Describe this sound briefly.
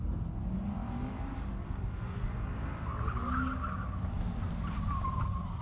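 Cars racing around a cone course in a parking lot (autocross): engines revving up and down.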